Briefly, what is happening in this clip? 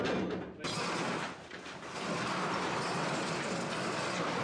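Vintage Arctic Cat snowmobile dragged by hand across a gritty shed floor.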